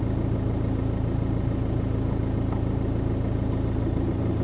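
VW Jetta engine idling steadily, heard from inside the car: an even low hum.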